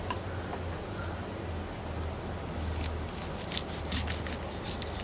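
Crickets chirping in a steady, high, pulsing trill over a low hum. A few faint clicks and scrapes about two and a half seconds in come from a knife beginning to cut behind the fish's gill.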